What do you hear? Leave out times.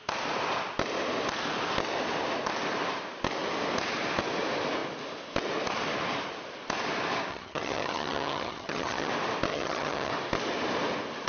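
Piercing Comet firework cake firing a long volley of comets.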